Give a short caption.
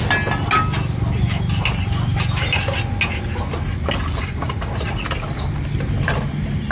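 Metal cookware clinking and clattering: an aluminium pot lid and utensils knocking against a cooking pot in a series of sharp, irregular clicks and knocks over a steady low rumble.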